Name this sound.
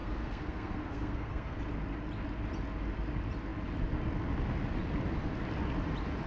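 wind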